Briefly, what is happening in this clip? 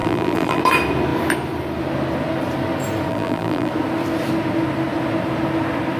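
WIM TA501i MIG/MAG welding machine switched on and running idle: a steady hum and cooling-fan drone with a steady tone.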